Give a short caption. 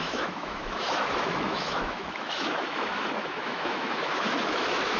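Gentle surf lapping on a sandy beach, a steady wash of water with soft rushes now and then as small waves break at the water's edge, with a little wind on the microphone.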